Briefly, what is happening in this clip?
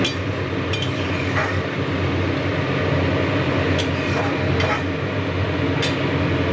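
Metal spoon clinking against a steel cooking pan as curry is stirred: a few light, separate clinks over a steady, loud rushing background noise.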